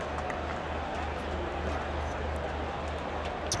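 Steady background ambience of a cricket stadium broadcast: an even hiss with a constant low hum beneath it and no distinct hits or cheers.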